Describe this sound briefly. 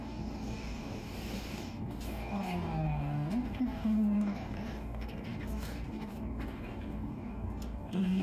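A coin scratching the coating off a paper scratch-off lottery ticket in short strokes.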